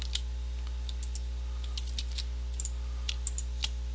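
Irregular clicks of a computer mouse and keyboard, about a dozen in four seconds, some in quick pairs. Under them runs a steady low hum.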